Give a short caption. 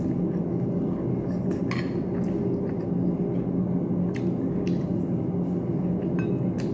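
Fork and spoon clinking and scraping against a plate now and then while eating, a dozen or so short sharp clicks spread unevenly, over a steady low hum.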